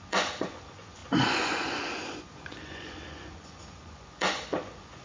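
Torque wrench clicking as it is pulled on an ER32 collet nut through a torque wrench adaptor: two sharp clicks close together near the start and another pair about four and a half seconds in, with a short rush of noise in between.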